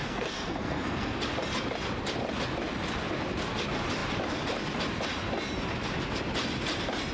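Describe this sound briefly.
Freight train cars rolling past close by, their steel wheels clattering steadily over the freshly ballasted track.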